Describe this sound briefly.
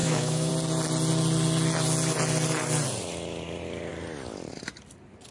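Gas string trimmer engine running at high revs.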